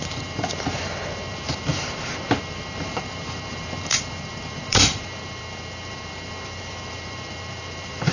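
A thin, soft wooden fingerboard deck being bent by hand until it snaps: a few faint clicks, then two sharp cracks under a second apart, the second the loudest, and one more small click near the end. The snap shows how weak the deck's wood is, breaking under little effort.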